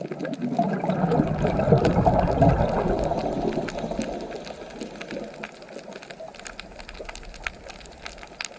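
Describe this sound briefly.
Underwater recording.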